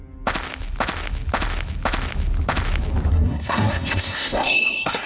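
A steady run of sharp metallic clangs, about two a second, then a burst of noise and a sharper clang that keeps ringing on a high note near the end.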